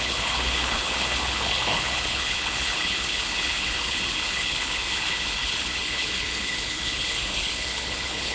bensberg, an der bahn, staubsaugeranlage
staubsaugeranlage für pkw's, morgens
soundmap nrw: social ambiences/ listen to the people - in & outdoor nearfield recordings